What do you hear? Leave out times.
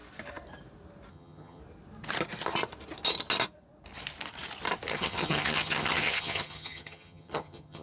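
Newspaper crinkling and rustling in bursts as miniature toy kitchen items are unwrapped, with light clinks of small steel and glass toy utensils being handled.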